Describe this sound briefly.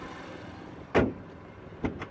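Hood of a BMW M3 being shut.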